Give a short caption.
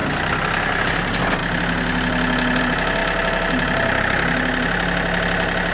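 John Deere compact tractor's diesel engine running as the front loader digs against a stubborn stump, with a steady higher whine over the engine.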